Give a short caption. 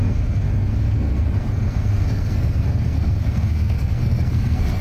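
Coach bus engine and road noise heard from inside the cabin: a steady, loud low rumble as the bus drives through traffic.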